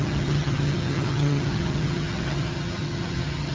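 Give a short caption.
Hot-air rework station blowing steadily on a circuit board to desolder a power IC: an even airflow hiss over a low motor hum.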